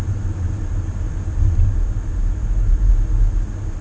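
Low, steady rumble inside the cabin of a 2017 Bentley Bentayga driving at speed: its twin-turbocharged 6.0-litre W12 engine and road noise.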